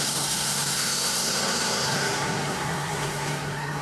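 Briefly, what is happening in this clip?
A turning tool cutting into a spinning zelkova bowl blank on a wood lathe, in a series of rough scraping passes that swell and fade, with a steady motor hum underneath.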